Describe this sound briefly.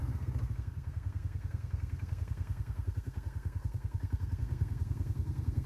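ATV engine idling with a regular low pulsing chug.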